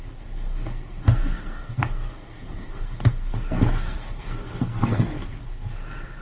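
Steel ruler clicking and scraping against a plastic centre ring and a felt mat as the felt is pushed under the ring: faint, scattered ticks and short rubs.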